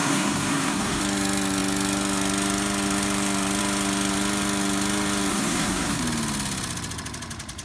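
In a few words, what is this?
lawn mower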